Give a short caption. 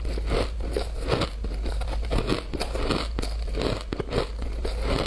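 Shaved ice being bitten and chewed, a dense run of crisp, rapid crunches.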